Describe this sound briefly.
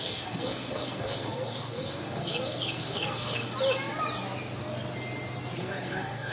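Outdoor insect chorus: a steady high-pitched drone.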